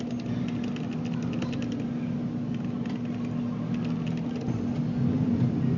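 Typing on a slim low-profile computer keyboard: quick clicking keystrokes, dense for the first two seconds and sparser after, over a steady low hum.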